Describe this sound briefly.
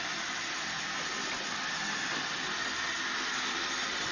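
iRobot Roomba 612 robot vacuum running: a steady whir from its vacuum motor and spinning brushes as it moves across a tiled floor, with a few faint clicks.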